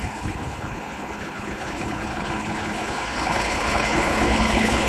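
Recycling truck's engine approaching, a steady drone that grows steadily louder.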